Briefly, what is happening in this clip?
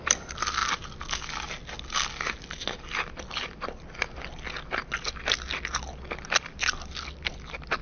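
Close-miked biting and chewing of McDonald's Spicy Chicken McNuggets.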